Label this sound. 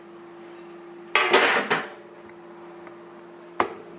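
ultrasonic cleaner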